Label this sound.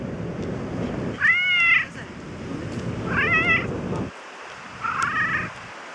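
cat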